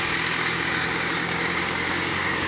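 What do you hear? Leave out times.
Mahindra Arjun Novo tractor's diesel engine running steadily under load while it drives a rotary tiller through the soil.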